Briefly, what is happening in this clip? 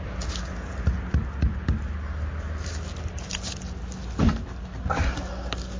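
Footsteps and knocks on the deck of a derelict boat.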